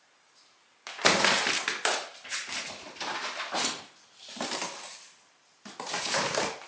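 Two cats running in a chase, their paws scrabbling and thudding on the floor and rug: a series of about six noisy bursts starting about half a second in.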